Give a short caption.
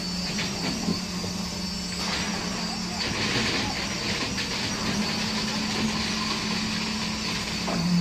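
Hydraulic spider concrete placing boom running with a steady low hum and a high hiss as the boom slews and unfolds.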